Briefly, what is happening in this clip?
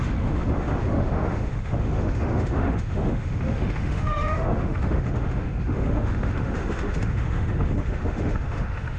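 Wind buffeting the microphone of a mountain bike's on-board camera, mixed with the rattle of tyres and bike over a rough dirt downhill trail at speed.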